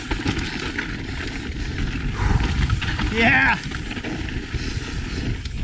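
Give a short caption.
Mountain bike descending a dry, loose, rocky dirt trail at speed: a steady rumble of tyres over dirt and rocks, with the bike rattling and wind buffeting the camera microphone.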